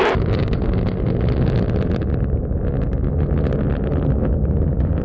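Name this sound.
jet engine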